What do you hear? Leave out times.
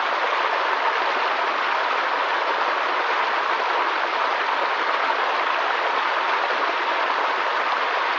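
Small woodland stream splashing over rocks in a little cascade: a steady running-water sound.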